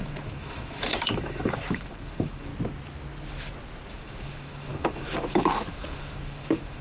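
A few hollow knocks and bumps against a plastic fishing kayak as gear and the landing net are handled, the loudest about a second in and a few smaller ones near the end.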